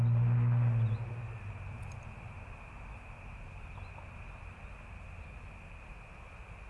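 A motor hums steadily and cuts off suddenly about half a second in. After that there is a low, even rumble with a faint steady high-pitched whine over it.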